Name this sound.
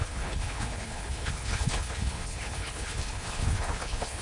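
garden hose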